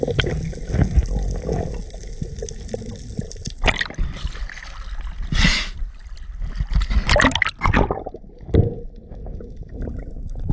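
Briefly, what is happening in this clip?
Sea water gurgling and sloshing, with irregular splashes and knocks.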